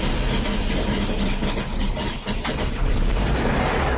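A car engine running loudly and steadily with a deep, rough rumble.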